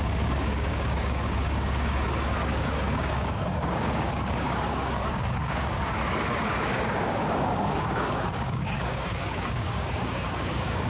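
Floodwater rushing through a gap in a dirt road: a loud, steady rush of water, with a deep rumble underneath that fades about three seconds in.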